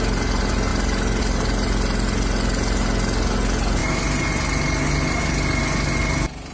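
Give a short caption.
A boat's engine running steadily with a constant hum, heard from on board.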